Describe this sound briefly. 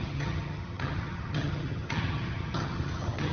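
A basketball being dribbled on a hardwood gym floor.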